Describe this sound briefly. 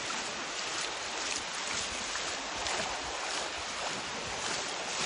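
Small ocean waves washing steadily over shallow surf at the shoreline, with wind buffeting the microphone now and then in low gusts.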